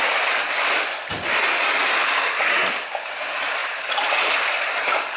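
Water pouring into a drinking glass as it fills, a running, splashing noise that rises and falls.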